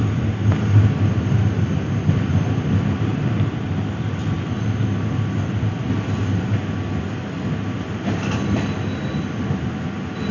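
Steady low rumble of a passenger train carriage heard from inside as the train rolls slowly into a station, growing gradually quieter as it slows, with a few faint clicks.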